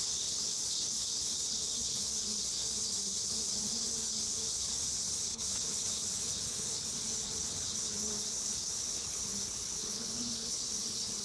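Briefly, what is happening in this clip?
Honey bees humming at a hive entrance, a low buzz that wavers up and down, under a louder steady high-pitched hiss.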